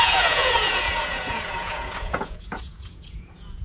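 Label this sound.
miter saw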